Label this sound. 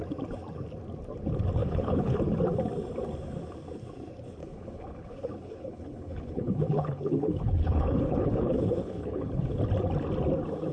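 scuba bubbles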